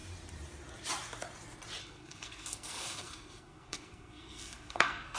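Thick pages of a wallpaper sample book being turned: a few brief papery swishes, with a sharper snap near the end as a sheet flips over.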